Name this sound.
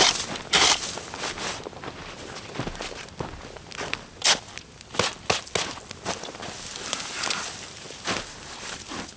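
snow shovel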